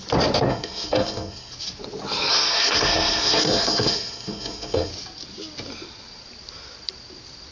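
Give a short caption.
Loose wooden stair-rail spindle knocking and rattling as it is shaken by hand: it is poorly set and coming off.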